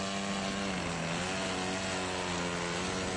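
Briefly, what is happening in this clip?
DLE-55 single-cylinder two-stroke gasoline engine turning a Vess 23A propeller on an aerobatic RC biplane, running at hover power.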